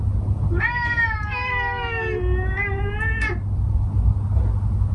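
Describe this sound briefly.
Domestic cats meowing over and over, about nine long, wavering meows from more than one cat, some coming back to back, over a steady low hum. They are hungry cats calling for their breakfast.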